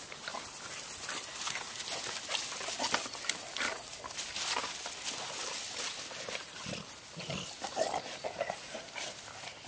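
Dogs playing with sticks in grass: the dogs' play noises over a run of rustles and knocks from sticks and paws moving through the lawn, with a few short vocal sounds near the end.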